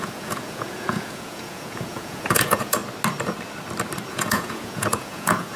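Steel hook pick clicking against the pin tumblers inside a CES euro cylinder as the pins are lifted and set under tension. Sharp, irregular clicks start about two seconds in, after a quieter first stretch.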